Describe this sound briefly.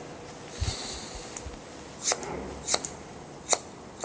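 Hair-cutting scissors snipping short grey hair.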